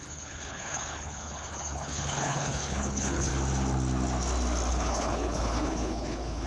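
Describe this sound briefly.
Transall C-160D's twin Rolls-Royce Tyne turboprops at takeoff power as the transport climbs out past.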